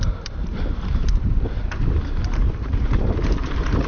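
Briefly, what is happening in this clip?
Wind buffeting the microphone of a camera on a mountain biker riding fast down a dirt trail, with tyres rolling on dirt and scattered clicks and rattles from the bike.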